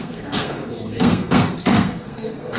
caffè bar, luino
Kaffeebar, Markt am Mittwoch, typische Italianità, Espresso